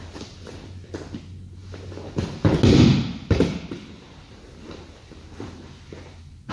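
A person's body landing heavily on a padded grappling mat during a takedown, a little over two and a half seconds in, with a smaller impact just before and another just after. Faint scuffing and shuffling on the mat follows.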